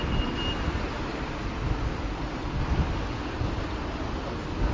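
Outdoor city ambience: a steady low rumble of noise, with a thin high tone that stops about a second in.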